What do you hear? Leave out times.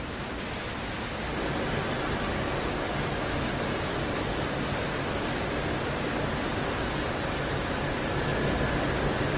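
Steady rush of running and splashing water from a banana washing tank.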